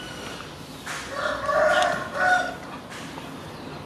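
A loud animal call, drawn out for about a second and a half with a short break near its end, starting about a second in.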